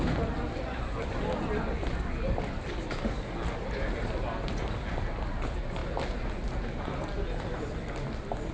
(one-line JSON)
{"title": "Songshan Airport, Songshan District, Taipei City - in the Airport", "date": "2012-11-09 12:53:00", "latitude": "25.06", "longitude": "121.55", "altitude": "9", "timezone": "Asia/Taipei"}